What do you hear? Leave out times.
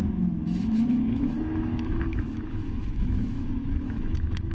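Off-road truck driving fast on a sandy dirt trail, with a heavy low rumble of road and wind noise.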